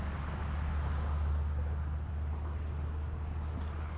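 Road traffic on the bridge overhead, a steady low rumble.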